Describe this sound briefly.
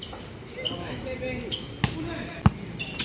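A basketball bouncing on a hard outdoor court during play, with irregular sharp thuds of the ball scattered throughout.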